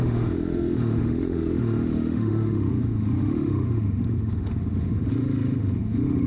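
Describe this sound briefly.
Dirt bike engine running under way, its revs rising and falling with the throttle over rough ground, with some clatter from the bike.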